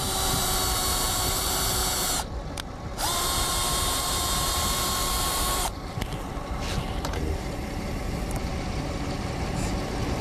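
Cordless drill boring into the tread of a run-flat car tyre, running in two bursts of a steady whine, each about two and a half seconds long with a short pause between. The drill stops about five and a half seconds in, leaving a softer, even noise.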